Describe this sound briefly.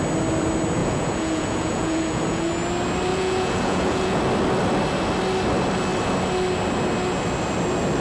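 E-flite Sukhoi RC aerobatic plane's electric motor and propeller running in flight, a steady hum over rushing air.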